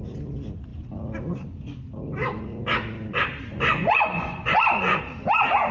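Chihuahua barking: after a quieter start, a run of sharp, high yapping barks begins about two and a half seconds in. They come roughly twice a second and grow louder.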